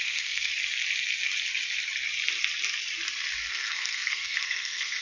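Chicken leg pieces frying in hot oil on a cast-iron tawa: a steady sizzle with fine crackling.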